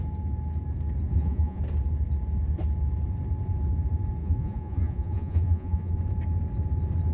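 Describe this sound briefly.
Steady low rumble of a Boeing 787-8 Dreamliner heard inside the cabin.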